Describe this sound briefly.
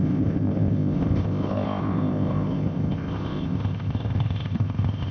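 Motorcycles riding past one after another at low speed, several engines running at once.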